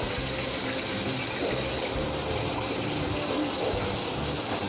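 Chicken pieces frying in hot oil in a commercial electric twin-basket deep fryer, a steady bright sizzling hiss.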